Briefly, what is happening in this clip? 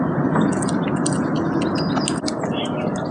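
Grey squirrel gnawing and cracking a nut close to the microphone: scattered sharp clicks and crunches over a steady background hiss, with faint birdsong.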